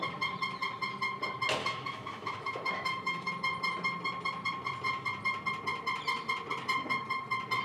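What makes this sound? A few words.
drone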